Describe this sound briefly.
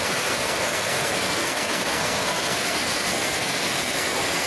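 Steady rush of river water near a waterfall, an even, unbroken noise.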